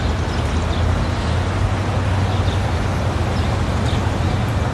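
Steady city background noise with a low traffic-like rumble and a few faint light ticks.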